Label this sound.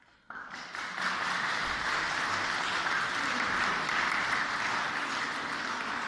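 applause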